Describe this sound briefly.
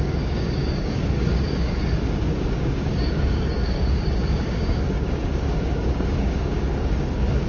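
Car at speed on an oval race track, heard from inside the car: a steady, loud mix of engine, wind and tyre noise.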